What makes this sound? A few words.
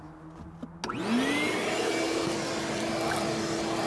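shop vac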